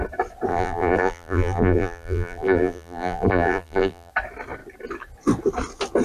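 Slip-joint pliers turning a new steel bar stud into the die-cast aluminium crankcase of a Chinese-made chainsaw: a run of short metallic clicks and scrapes, two to three a second, as the pliers bite and turn the stud.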